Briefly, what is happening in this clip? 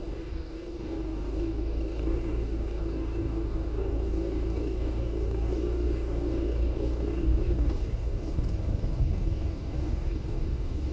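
Vehicle engine running at a steady pace while driving on gravel, heard from a camera mounted on the vehicle, over a constant low rumble of wind and tyres.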